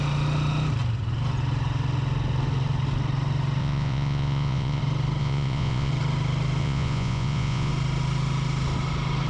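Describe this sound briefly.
Vehicle engine running steadily at a constant low hum while driving.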